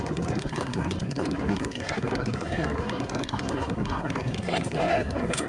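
Wind buffeting the microphone in a steady low rumble, with scattered knocks and high-pitched shouts from young players on the pitch, loudest about four and a half seconds in.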